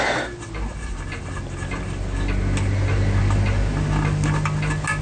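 Small metallic clicks and light taps from a screwdriver working the level plug out of a small brass model steam engine boiler, over a low steady hum.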